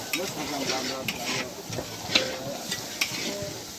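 A long wooden paddle stirring a large metal cooking pot, knocking sharply against it about once a second, over the sizzle of food frying in a wok. People talk in the background.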